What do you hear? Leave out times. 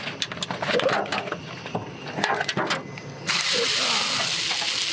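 Cooking on a tabletop gas stove: the burner runs under a frying pan of hot oil, with sizzling and hissing in stretches.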